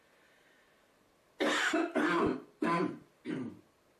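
A man coughing four times in quick succession, starting about one and a half seconds in.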